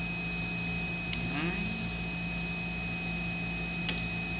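Steady whirring hum of laboratory equipment, with two thin high whines held steady over it. Two short sharp clicks, one about a second in and a louder one about four seconds in, fit a mouse or keyboard being used.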